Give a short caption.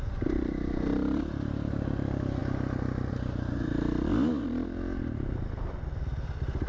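Supermotard motorcycle engine under way, revving up and dropping back repeatedly through accelerations and gear changes.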